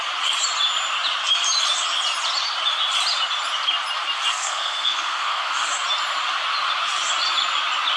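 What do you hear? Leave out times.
Small songbirds chirping and singing in short, scattered phrases over a steady background hiss.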